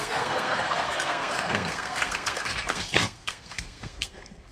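Studio audience laughing and applauding. It starts suddenly and thins out after about three seconds into scattered claps and laughs.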